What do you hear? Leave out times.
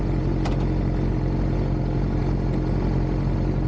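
Suzuki GSX-R600's inline-four engine idling steadily.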